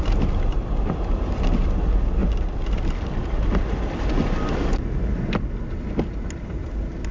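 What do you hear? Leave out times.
Car driving on a snow-covered highway, heard from inside the vehicle: a steady low road and engine rumble with scattered sharp clicks and ticks.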